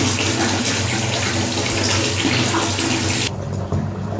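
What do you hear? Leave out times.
Bath tap running into a bathtub, a steady rush of water.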